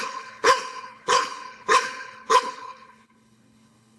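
Dog barking in a steady series, five loud barks about two-thirds of a second apart, stopping about three seconds in. A faint steady low hum continues underneath.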